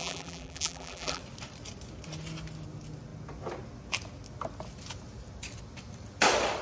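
Hand tools being gathered and handled: scattered light clicks and knocks, with a short scraping rustle about six and a half seconds in.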